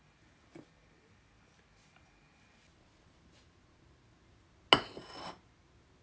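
Glassware clinking: one sharp clink about five seconds in, ringing briefly for about half a second, after a faint tap about a second in.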